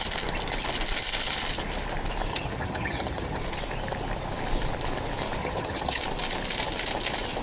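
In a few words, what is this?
rustling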